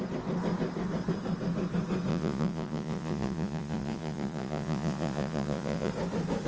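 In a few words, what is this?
steam locomotive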